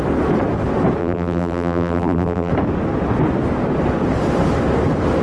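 Many aerial firework shells exploding in quick succession, blurring into a steady, dense din with no single bang standing out.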